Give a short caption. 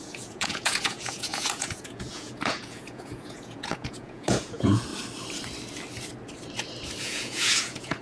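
Glossy chrome trading cards being handled and flipped through by hand: scattered clicks and short rustles of card sliding against card, with a couple of soft knocks against the table.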